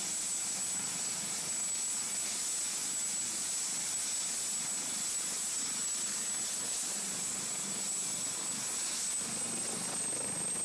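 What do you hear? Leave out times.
Ambulance helicopter running on the ground with its rotor turning: a loud, steady turbine whine over rotor noise.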